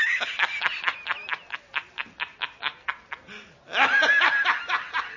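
A man laughing hard. A long high-pitched squeal breaks into rapid bursts of laughter, about five a second, and a second high squeal comes about three and a half seconds in before the bursts start again.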